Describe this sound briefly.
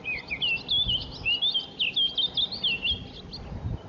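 Common merganser (goosander) ducklings peeping: a dense chatter of short, high chirps in quick clusters with brief pauses.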